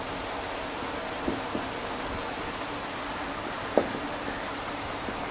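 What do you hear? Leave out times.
Marker writing on a whiteboard: faint, short scratchy strokes that come and go, with a few light knocks between them.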